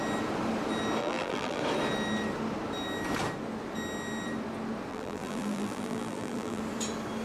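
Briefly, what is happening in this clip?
Warsaw Metro train running through the tunnel: a steady rumble and hum.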